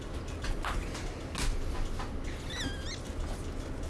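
Trading cards handled in the hand, with two faint, sharp clicks as cards are flicked through the stack. There is also a brief, faint, wavering high squeak near the end.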